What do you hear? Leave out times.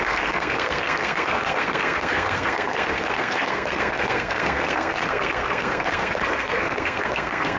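An audience applauding, a dense steady clapping that goes on without a break.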